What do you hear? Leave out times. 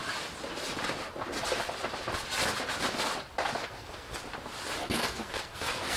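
Irregular rustling and handling of a padded sleeping mat being laid out on a metal folding camp cot, with scattered light clicks and knocks.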